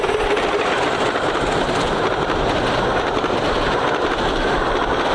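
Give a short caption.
A 15-inch gauge miniature-railway train running past.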